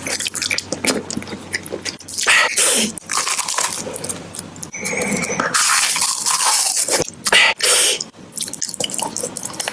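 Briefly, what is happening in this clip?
Close-miked mouth sounds of biting and crunching wrapped snack bars, including a Bourbon Elise white-cream wafer stick, with plastic packaging crinkling. The sound comes as a series of separate sharp crunches and crackles.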